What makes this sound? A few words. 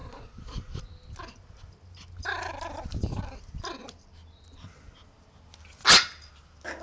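dog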